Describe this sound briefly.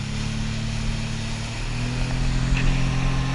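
Boat engine running under way.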